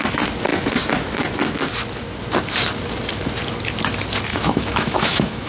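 A miniature pinscher scrabbling at a cicada on carpet: a quick run of sharp clicks and scratchy rustles in the first two seconds, then a few scattered clicks.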